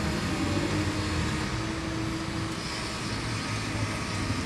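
Diesel engine of a JCB backhoe loader running steadily, with a steady tone over it that stops about halfway through.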